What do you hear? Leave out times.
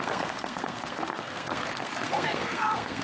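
Paintball markers firing rapid, continuous strings of shots, with voices shouting over them.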